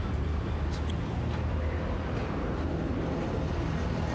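Road traffic: a steady low rumble of passing vehicle engines, with a few faint clicks.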